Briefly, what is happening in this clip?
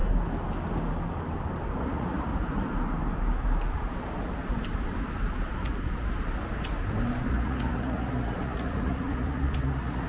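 Downtown street traffic: a steady wash of car noise with low rumble.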